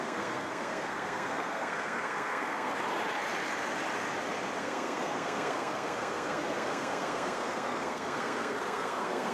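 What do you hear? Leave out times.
The Latefossen waterfall rushing, heard close up: a loud, steady wash of falling water with no breaks.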